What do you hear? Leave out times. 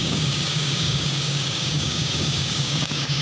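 Heavy rain pouring down in strong wind: a dense, steady hiss over a low rumble.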